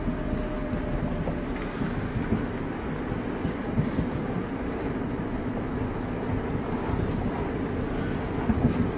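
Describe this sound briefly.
Steady engine and tyre noise of a vehicle driving slowly over a rough, wet track.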